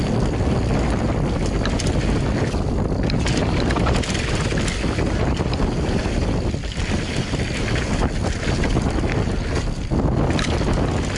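Wind rushing over the action camera's microphone and tyres rolling on a dry dirt trail as a prototype Forestal electric mountain bike descends. Occasional short clicks and rattles come from the bike.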